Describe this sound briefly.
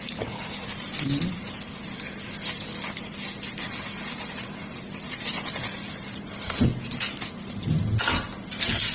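Aluminium foil crinkling and rustling faintly as fingers poke holes in it.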